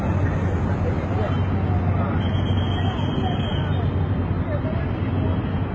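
Indistinct voices of several people talking over a steady low engine hum and road traffic noise.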